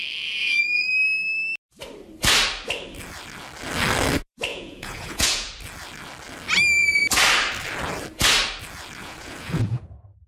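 A whistle tone rises and is held until about one and a half seconds in. Then comes a series of whooshing swishes, about six in all, with a second short whistle about six and a half seconds in.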